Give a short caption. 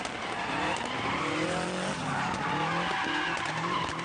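Drift cars sliding in tandem: engines revving up and down over and over while the tyres squeal through long slides.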